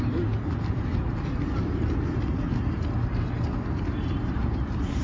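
Steady low rumbling of wind on a phone microphone, with faint voices in the background.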